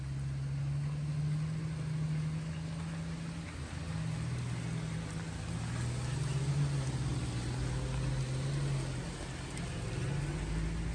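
A 4x4's engine running at low revs, its pitch drifting slightly up and down under light throttle.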